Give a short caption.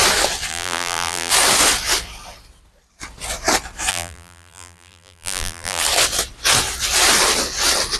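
Striped plastic bag rustling and crinkling in several bursts with short pauses between them, as it is handled and opened by hand and fabric is pulled out of it.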